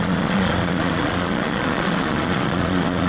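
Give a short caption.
Small riding-mower engines running.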